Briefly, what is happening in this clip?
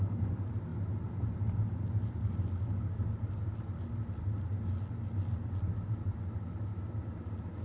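Steady road noise inside a moving car.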